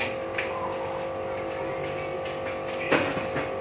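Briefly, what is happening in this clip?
Light knocks and bumps as a mattress is handled and carried out.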